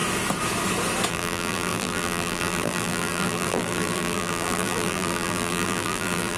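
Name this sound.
cleaver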